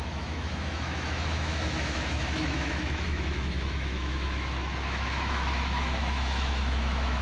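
A steady low rumble with a hiss over it, loud throughout and slowly growing louder.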